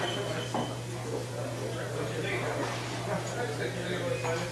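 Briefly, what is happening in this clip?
Bar crowd chatter: many voices talking at once, none of it clear, over a steady low hum, with a few short high clinks.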